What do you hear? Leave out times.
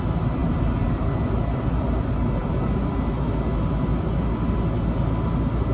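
Airbus A320neo in flight, heard inside the cabin from a seat over the wing: a steady, unchanging rumble of engine and airflow, with a thin steady tone above it.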